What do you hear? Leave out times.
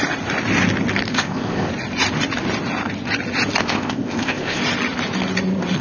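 Paper crinkling and rustling as paper petals are handled and pressed around a paper tulip, with scattered small crackles.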